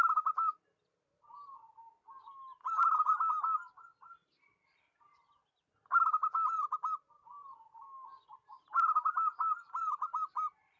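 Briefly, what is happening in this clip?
Zebra dove (perkutut) singing.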